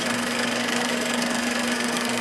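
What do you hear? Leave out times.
Film projector running with a steady motor hum and mechanical clatter.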